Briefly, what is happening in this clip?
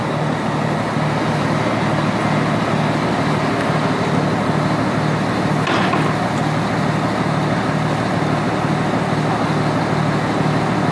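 Crane engine running steadily, with a low, even throb, while it holds a dome on its hook.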